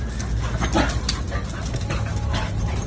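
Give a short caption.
Two dogs scuffling and wrestling on concrete: scrabbling paws and body scrapes, with a few short dog vocalizations.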